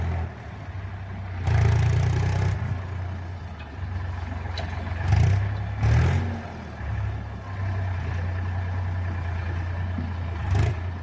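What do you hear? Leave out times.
Eicher 5660 tractor's diesel engine running steadily while it drives the hydraulics that raise a tipping trailer to dump soil.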